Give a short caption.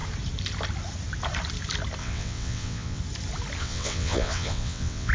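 Water sloshing and splashing as a person wades into shallow muddy water.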